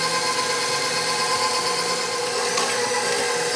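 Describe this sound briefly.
KitchenAid stand mixer running steadily on low speed, its flat beater working flour into soft butter-and-cream-cheese dough.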